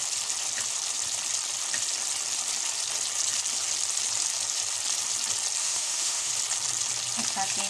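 Chicken, potatoes, carrots and hotdog slices sizzling steadily in a stainless steel pot on the stove, an even high hiss.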